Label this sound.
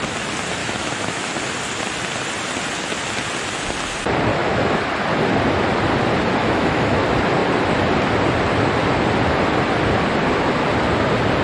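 rain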